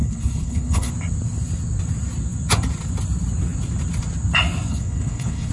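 A few light metal clicks and a short squeaky scrape, about two-thirds of the way through, as an exhaust pipe adapter coated in gasket maker is worked onto the Jeep Liberty's exhaust pipe, over a steady low rumble and a thin high tone.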